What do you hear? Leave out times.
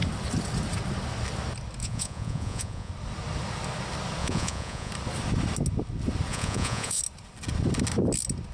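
Metal clinking, rattling and scattered clicks of a brake caliper piston wind-back tool as its adapter, plate and screw are fitted against a rear disc brake caliper piston and handled.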